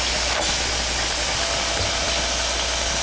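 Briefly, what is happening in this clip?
Steady hiss of a high-flame gas wok burner with noodles sizzling as they are stir-fried, dotted with sharp clanks of a metal ladle striking the wok.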